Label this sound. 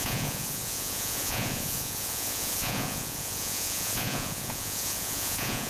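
forging hammer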